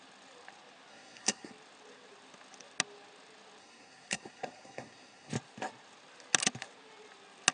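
Computer mouse buttons clicking: about a dozen short, sharp clicks at irregular intervals, some in quick pairs, over a faint steady hiss.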